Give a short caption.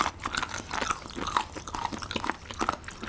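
Two people chewing firm, crunchy raw seafood close to the microphone: a steady run of crisp crunches and wet mouth clicks.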